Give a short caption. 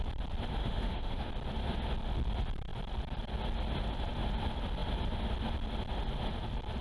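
Steady, loud rumble of a car driving along a paved highway, a low drone of road, tyre and engine noise that does not change.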